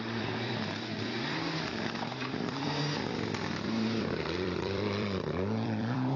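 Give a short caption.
Rally car engine revving hard on a gravel stage, its pitch climbing and dropping again and again through gear changes and throttle lifts, over a hiss of tyres on loose gravel.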